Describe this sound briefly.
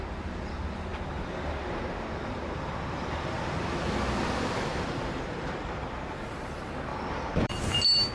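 Steady outdoor background hum.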